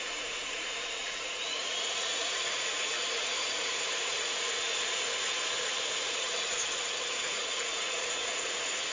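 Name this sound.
hand mixer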